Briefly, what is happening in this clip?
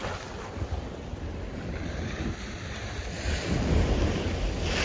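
Sea waves washing onto the shore, with wind buffeting the microphone.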